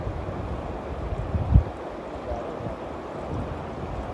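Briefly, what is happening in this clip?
Steady rush of a fast-flowing river running over riffles.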